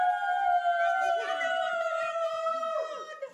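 A clown's toy horn sounding one long, loud note of several pitches at once. The note swoops up, sags slowly in pitch and cuts off shortly before the end.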